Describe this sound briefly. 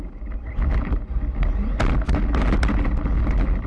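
Radio-controlled car heard through its onboard FPV camera.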